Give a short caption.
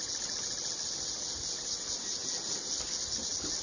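A dense, steady, high-pitched insect chorus shrilling without a break.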